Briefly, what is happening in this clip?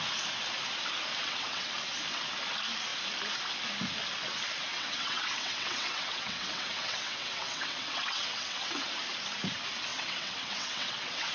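Water trickling and lapping around a canoe as it glides along a flooded channel, with scattered drips and small splashes.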